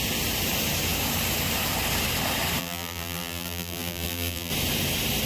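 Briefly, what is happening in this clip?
Shotcrete machine running steadily: a low motor hum under a constant hiss of compressed air spraying concrete from the nozzle.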